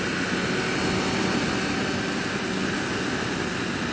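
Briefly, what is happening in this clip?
Sport bike engine running while riding, with wind and road noise.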